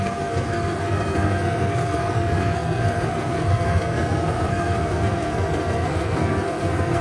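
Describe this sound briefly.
Kodak Instamatic M95 8 mm film projector rewinding a reel: the motor runs with a steady whine over a low rumble.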